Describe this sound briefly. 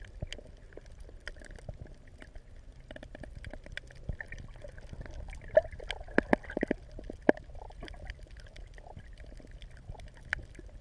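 Water sloshing and gurgling close to the microphone, over a low rumble.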